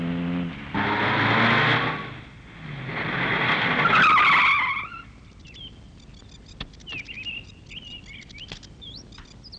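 A taxi's engine running, then its tyres screeching in two long skids as it brakes to a stop. After that, birds chirping steadily.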